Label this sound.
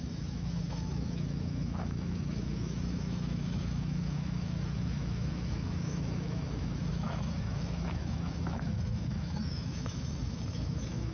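monkey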